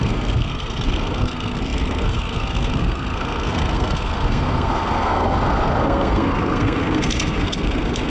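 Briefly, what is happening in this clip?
Wind rushing over the microphone of a handlebar-mounted camera on a fast bicycle descent, mixed with tyre noise on asphalt.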